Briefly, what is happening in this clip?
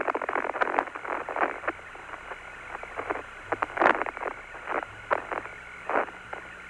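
Static on the Apollo 17 air-to-ground radio link between transmissions.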